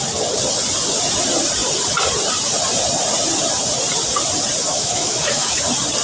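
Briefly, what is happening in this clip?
Fast-flowing stream rushing steadily, with a few sharp knocks over it.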